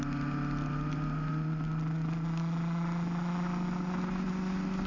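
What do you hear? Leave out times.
Onboard sound of a single-seater race car's engine running hard.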